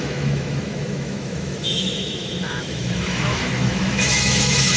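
Motor vehicle engine running with a steady low rumble. About four seconds in, a bright sustained sound with many steady tones comes in over it.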